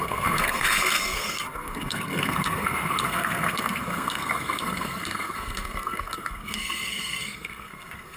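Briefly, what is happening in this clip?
Underwater sound of scuba breathing.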